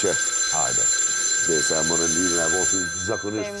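Desk telephone bell ringing: one long ring that starts suddenly and lasts nearly four seconds, with voices talking over it.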